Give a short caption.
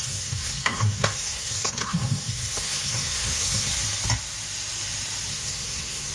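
Soya chunks frying in hot oil in a stainless steel pan: a steady sizzle.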